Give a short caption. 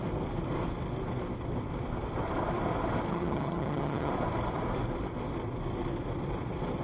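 Automatic car wash spraying water over the car, heard from inside the cabin.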